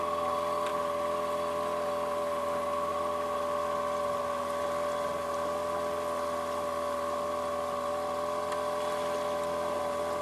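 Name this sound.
outboard motor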